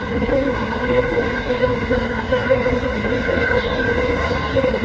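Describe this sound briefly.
Grain hopper wagons of a freight train rolling steadily past. Wheels rumble on the rail under a steady ringing tone that holds throughout.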